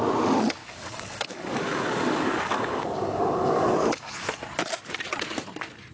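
Skateboard wheels rolling over asphalt, with a sharp clack about one and a half seconds in. The rolling stops suddenly about four seconds in and gives way to a run of clacks and knocks as the board and skater hit the pavement in a fall.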